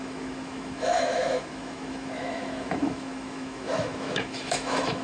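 A man breathing heavily through the nose, one loud breath about a second in, then a run of sharp crinkles and clicks in the last two seconds as he handles packaging. A faint steady hum runs underneath.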